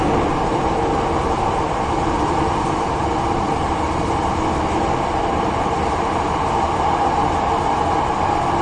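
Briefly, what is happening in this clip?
Hankyu 8300 series commuter car (car 8303) heard from inside, its steady rumble of wheels and motors in a subway tunnel.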